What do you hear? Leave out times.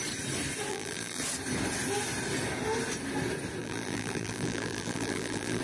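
Freight train's gondola wagons rolling past at close range: a steady rumble of steel wheels on the rails, with brief squeaks here and there.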